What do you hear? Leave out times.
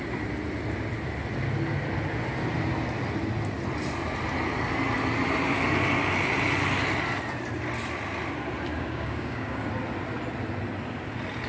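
Diesel engine of a double-decker coach bus running as it pulls away along a city street.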